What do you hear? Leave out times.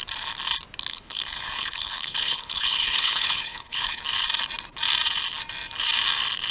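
Mechanical whirring and gear noise from a T-rex 450 electric RC helicopter, heard through its onboard camera's microphone. It is uneven in level and cuts out briefly several times.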